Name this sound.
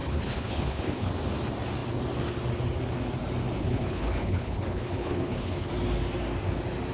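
spray gun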